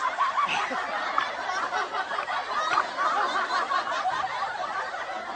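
Many overlapping cackling, laughter-like voices forming a dense, continuous chatter.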